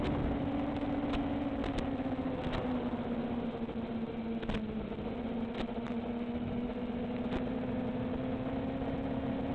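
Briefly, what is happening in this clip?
Electric motors and 7-inch two-blade propellers of an FPV quadcopter (Avenger 2508 1750kv motors on 4S) running steadily in flight, a constant drone whose pitch wavers slightly with throttle.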